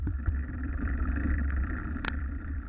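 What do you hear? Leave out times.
A vehicle ridden along a rough grassy and dirt trail: a steady low drone with frequent short knocks and rattles from the bumpy ground.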